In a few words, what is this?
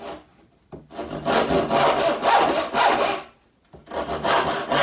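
hand saw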